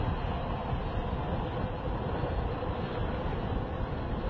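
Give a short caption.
Steady, loud rushing of wind over the microphone, mixed with the hum of small wheels rolling fast on asphalt.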